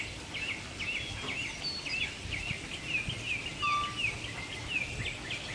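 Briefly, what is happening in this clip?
Songbirds singing outdoors: quick repeated chirps and trills throughout.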